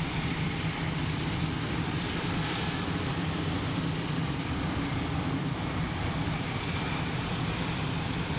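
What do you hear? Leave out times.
Cessna 208 Caravan's PT6A turboprop engine starting.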